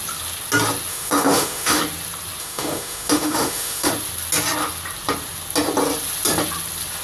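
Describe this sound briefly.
Chopped onions sizzling in butter and oil in a nonstick pan, with a steady hiss. A spatula scrapes and knocks against the pan at irregular moments as the onions are stirred.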